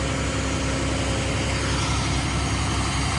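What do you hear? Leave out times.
Diesel engine of a Peterbilt front-load garbage truck running, a deep steady throb with a steady whine over it, slowly growing louder.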